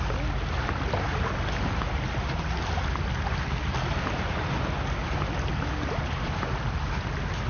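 Steady wash of sea waves on a beach, with a low rumble underneath.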